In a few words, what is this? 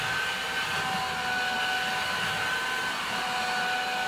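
handheld vacuum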